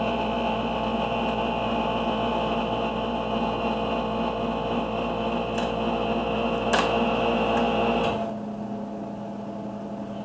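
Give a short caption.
A steady electrical hum runs throughout.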